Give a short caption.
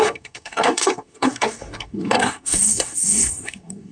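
Irregular clicks and knocks of plastic and metal copier parts being handled: connectors and a wire harness being worked loose inside an opened photocopier.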